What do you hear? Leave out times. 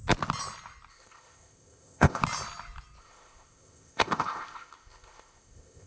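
Slow, aimed handgun fire.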